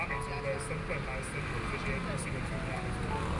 Taipei - Anti-Nuclear Power
anti–nuclear power, in front of the Plaza, Broadcast sound and traffic noise, Sony PCM D50 + Soundman OKM II